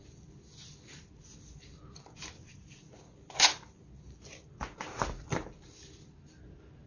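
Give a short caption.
Handling of a cordless impact wrench and its plastic 20V battery pack: gloved hands rustling.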